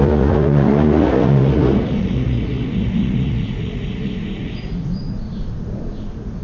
Soundscapes > Urban
Car passing by and setting distant alarm on
Noisy car passing kind of fast by my quite suburban yard and setting a distant alarm on. Recorded with Tascam DR-05X portable mini recorder.